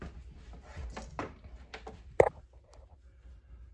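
Handling noise and footsteps as a phone camera is carried: soft scattered knocks and rustles over a low rumble, with one sharp knock about two and a half seconds in.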